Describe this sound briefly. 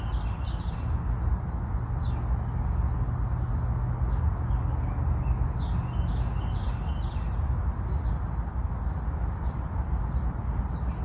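Insects trilling steadily at a high pitch.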